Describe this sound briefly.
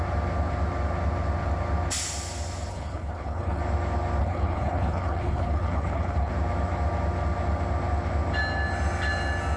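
Caltrain MP36PH-3C diesel locomotive running at the platform.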